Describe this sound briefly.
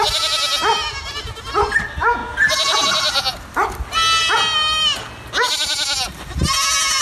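Several goats bleating in turn: long, loud, wavering calls mixed with shorter ones, sometimes overlapping. The goats are excited, calling for attention at feeding time.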